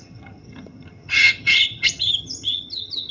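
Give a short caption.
Greater green leafbird (cucak ijo) singing in four loud bursts of rapid chattering notes and sweeping whistles, with short pauses between them.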